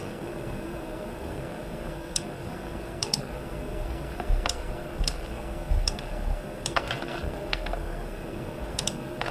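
Computer keyboard keys and mouse buttons clicking, about a dozen single clicks at irregular intervals.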